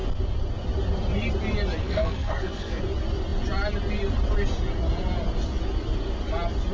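Steady low road and engine rumble of a moving car, heard inside the cabin, with a man's voice over it.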